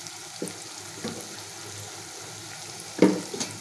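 Chopped ridge gourd and boiled eggs frying quietly in an aluminium kadai as chilli powder is spooned in, with a few faint spoon strokes. A louder burst of spoon stirring against the pan comes about three seconds in.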